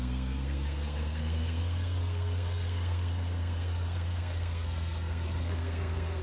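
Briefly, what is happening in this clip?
Heavy diesel engine revving up.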